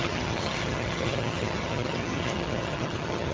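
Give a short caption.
Chicken pieces sizzling in butter in a cast-iron skillet, over a steady low hum.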